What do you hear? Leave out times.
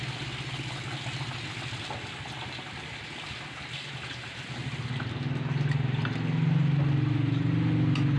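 Metal ladle clinking and scraping against an aluminium pot as hot soup is served into a bowl.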